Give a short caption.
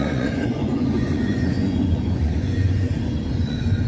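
Double-stack intermodal container cars rolling past: a steady rumble of steel wheels on rail, with scattered high squealing tones from the wheels.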